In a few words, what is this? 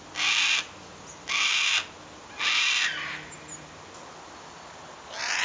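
cockatoo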